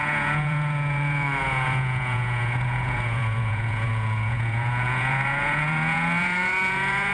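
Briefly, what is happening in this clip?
Go-kart engine heard from on board, running hard throughout.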